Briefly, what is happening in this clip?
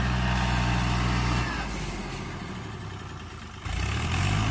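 Al-Ghazi tractor's diesel engine labouring under heavy load, hitched to a trolley piled with sugarcane.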